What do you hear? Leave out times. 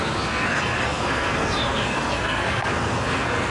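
Outdoor river ambience.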